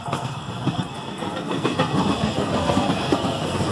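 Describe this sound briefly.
Passenger train approaching and passing close by.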